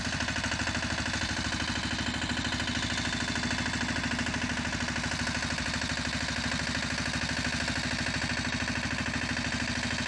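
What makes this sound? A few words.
tractor engine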